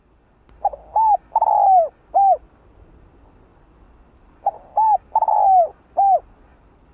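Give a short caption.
Spotted dove cooing.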